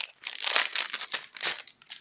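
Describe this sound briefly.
Clear plastic packaging bag crinkling and rustling in irregular bursts as a new wheel centre cap is unwrapped by hand.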